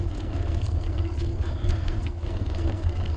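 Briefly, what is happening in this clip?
Wind buffeting on the microphone and tyre rumble from a bicycle being ridden on the road, a steady low rumble throughout.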